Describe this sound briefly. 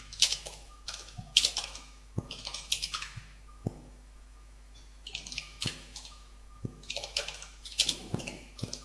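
Computer keyboard typing, faint: irregular runs of keystroke clicks with short pauses between them.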